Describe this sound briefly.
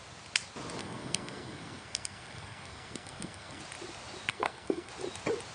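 Wood campfire crackling with sharp, irregular pops.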